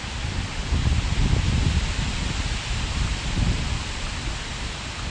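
Wind buffeting the microphone: an uneven low rumble swells about half a second in, peaks twice and then eases, over a steady outdoor hiss.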